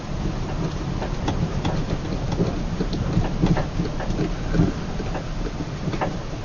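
Hand screwdriver driving a screw through a plastic smoke alarm mounting base into the ceiling: a scattered, irregular run of small clicks and creaks as the screw is turned.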